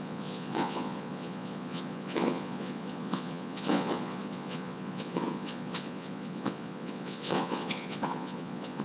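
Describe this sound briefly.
Tennis rally on a hard court.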